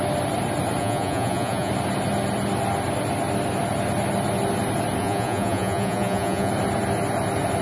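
A large container ship's engines and machinery humming as it passes close by. It is a steady low drone with a few held tones in it.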